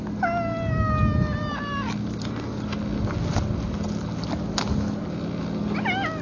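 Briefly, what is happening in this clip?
Domestic cat meowing.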